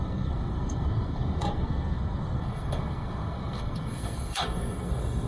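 Captain Stag portable gas stove being lit: a few light ticks, then the gas hissing on, a single sharp click of the igniter near the end, and the burner hissing on after it.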